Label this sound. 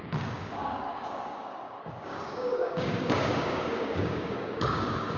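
basketball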